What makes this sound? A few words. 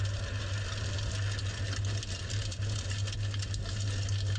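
wind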